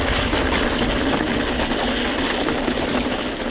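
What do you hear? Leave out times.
Mountain bike rolling down a rocky dirt singletrack: tyres crunching over loose stones, with the bike rattling and knocking over the bumps and wind rumbling on the action-camera microphone.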